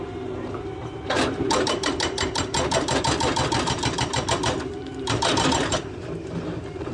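Hydraulic breaker hammering the concrete of an old bridge during demolition, in rapid even blows about eight a second over a steady engine drone. The hammering starts about one and a half seconds in, stops after about three seconds, then comes again briefly.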